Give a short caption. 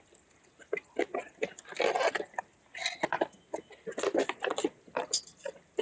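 Cardboard box and plastic packing crinkling and rustling in irregular short bursts as a battery charger and its cables are lifted out and handled.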